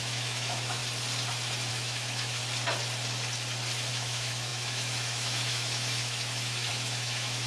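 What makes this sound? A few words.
frying food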